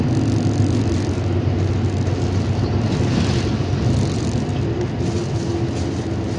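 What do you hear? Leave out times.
City bus engine and road noise heard from inside the cabin as the bus drives along.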